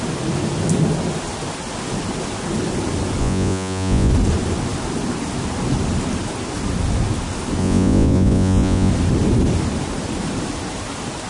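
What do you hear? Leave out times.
Steady rain falling in a thunderstorm, with thunder rumbling on and off.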